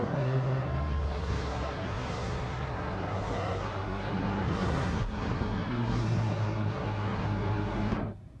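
Road traffic passing close by: a steady rush of tyre and engine noise over a low engine drone, swelling a few times as vehicles go past. It cuts off suddenly near the end.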